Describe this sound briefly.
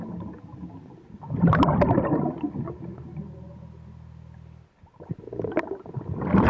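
A diver breathing through a hookah-system regulator underwater.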